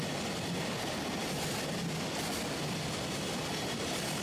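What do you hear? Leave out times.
Freight train of mostly empty container flat wagons rolling past.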